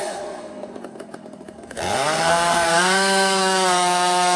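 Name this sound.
chainsaw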